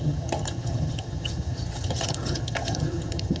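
Fingernails picking and scratching at the plastic shrink wrap on a Blu-ray case: faint crinkles and small irregular clicks, with one sharper click near the end.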